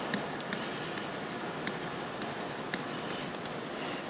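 About eight faint, sharp clicks spread irregularly over near silence: a stylus tapping on a tablet screen while handwriting.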